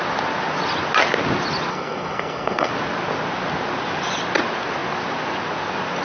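Softball fielding drill: a few sharp knocks of the ball being hit and caught, a strong pair about a second in, another near three seconds and a weaker one later, over steady outdoor background noise.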